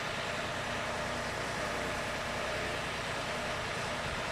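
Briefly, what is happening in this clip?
Boom lift's engine running steadily, an even mechanical drone with a faint steady hum in it.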